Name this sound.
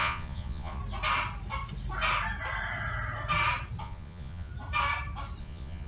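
chicken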